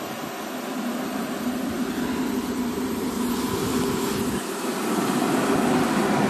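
Freight train hauled by ÖBB electric locomotives rumbling out of a tunnel and running past close by, a steady rumble that grows louder about five seconds in as the locomotives go past.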